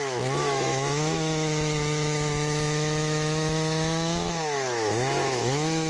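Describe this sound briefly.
Stihl MS 382 two-stroke chainsaw running at high revs while cutting into a large tree trunk, its engine note dipping again and again as the chain loads up in the wood and recovering each time.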